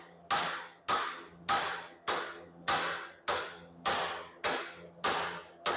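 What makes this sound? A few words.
hammer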